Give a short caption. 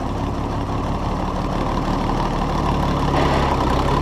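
IHC 956 XL tractor's six-cylinder diesel engine running while the tractor drives.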